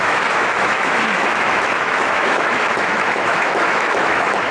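Congregation applauding steadily at the close of a sermon, many hands clapping at once.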